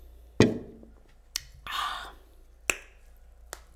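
An aluminium drink can set down on a table: a sharp knock about two-thirds of half a second in, the loudest sound, then a couple of lighter clicks about a second and two seconds later, with a short breathy sound between them.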